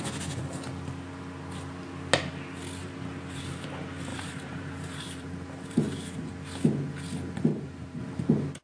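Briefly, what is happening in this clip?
Small fruit knives, one of them serrated, slicing through crisp peeled apple on a wooden cutting board.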